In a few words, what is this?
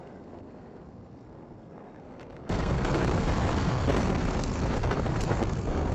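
RC plane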